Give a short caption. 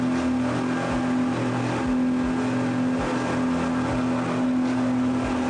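The engines of a four-engine speed catamaran running steadily at cruising speed, a constant loud drone, heard from inside the cabin.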